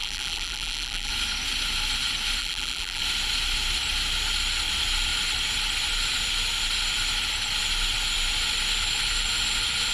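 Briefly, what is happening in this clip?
Volvo FH16 700 truck's 16-litre straight-six diesel running at road speed, a steady drone with road and tyre noise on a snowy road.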